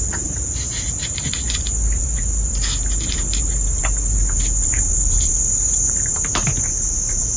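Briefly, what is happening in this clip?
Cat eating dry kibble from a dish: faint, scattered crunches and clicks, over a steady high-pitched hiss.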